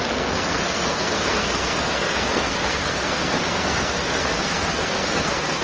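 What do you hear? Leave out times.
Steady rush of white water churning and pouring through the open channel of a fairground river rafting ride.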